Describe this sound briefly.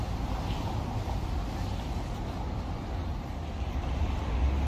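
Steady low rumble of city traffic heard outdoors.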